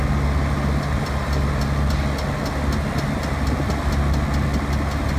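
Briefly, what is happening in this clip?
Tennant Green Machines 636 HS street sweeper's engine running steadily while the high-dump hopper is raised and tipped.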